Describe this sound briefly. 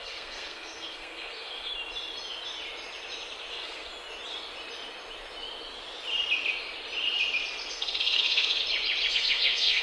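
Egg-filled bread slices frying in oil in a pan.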